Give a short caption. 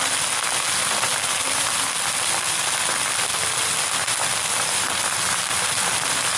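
Tofu sisig sizzling steadily in hot oil in a frying pan, with a few faint crackles now and then.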